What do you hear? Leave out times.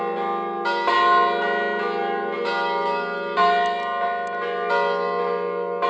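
Peal of five swinging church bells, a set in slightly sharp F3 cast by Angelo Ottolina of Bergamo in 1957, hung on wheels.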